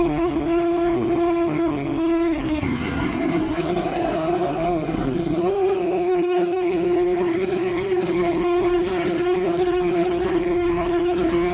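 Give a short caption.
Quadcopter's electric motors and propellers whining in flight, heard from its onboard camera, the pitch dipping and rising as the throttle changes, over a low rush of wind.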